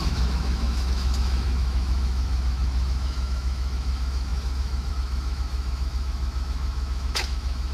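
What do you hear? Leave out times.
Rail crane's engine running with a steady low drone as the crane moves slowly along the track.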